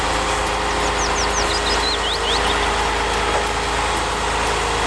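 Heavy wrecker tow truck's diesel engine running steadily while its boom crane is worked. A bird chirps a quick run of high, falling notes about a second in.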